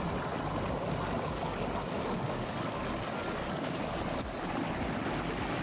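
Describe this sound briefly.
River water pouring over a low concrete weir close by: a loud, steady rush of white water.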